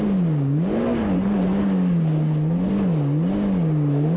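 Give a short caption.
Yamaha GP1800R SVHO jet ski's supercharged four-cylinder engine running under way, with rushing water from the hull and pump.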